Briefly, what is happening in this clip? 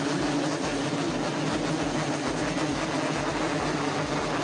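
Many Yamaha RX-King two-stroke single-cylinder motorcycles running and being revved at once, merging into a loud, continuous engine sound.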